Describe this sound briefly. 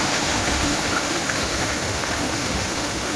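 Thick egg masala gravy simmering in a pan, bubbling and popping steadily, growing gradually quieter.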